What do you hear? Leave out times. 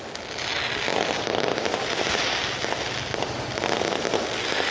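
Fireworks going off in quick succession.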